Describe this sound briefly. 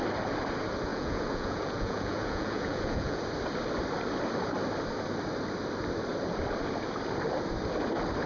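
Whitewater of a creek running high through an easy class III rapid, heard from a kayak: a steady rushing of water with a few brief splashes.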